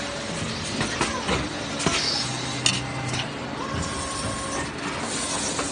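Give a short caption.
Machinery din from running injection moulding machines and a conveyor belt, with scattered sharp clicks and clinks.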